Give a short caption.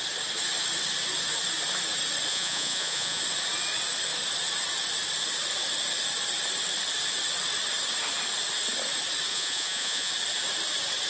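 Steady high-pitched drone of forest insects, an even whine that holds without a break.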